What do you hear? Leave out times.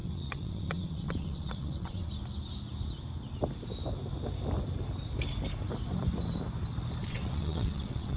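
Night insects, crickets, trilling steadily in a high thin tone.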